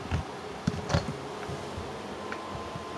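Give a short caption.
Handling noise with a low steady hum under it: light clicks.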